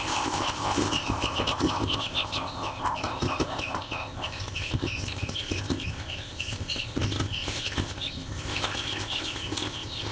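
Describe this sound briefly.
A crowd of newly hatched domestic ducklings peeping without pause, many short high-pitched chirps overlapping.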